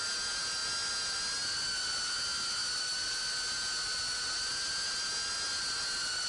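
FPV racing drone's brushless motors and propellers giving a steady high-pitched whine whose pitch wavers gently as the throttle shifts in low, fast flight.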